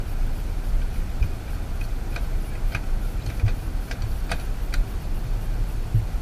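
Light metal clicks and taps from a firefighter handling a portable ground monitor nozzle, several between about one and five seconds in, over a steady low rumble.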